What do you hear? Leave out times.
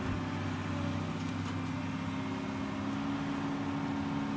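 Heavy-equipment engine running at a steady pitch.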